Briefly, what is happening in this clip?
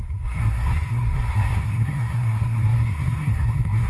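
Car driving at road speed: a steady low rumble of engine, tyre and wind noise.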